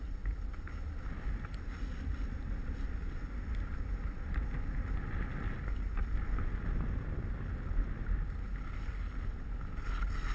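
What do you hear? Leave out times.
Skis sliding and scraping over packed snow, with wind rumbling on the camera microphone.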